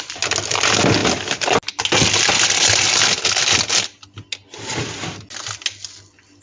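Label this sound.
plastic bag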